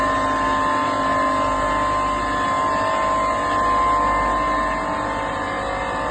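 VE350 glass-processing machine running, a steady mechanical hum and whine from its motors.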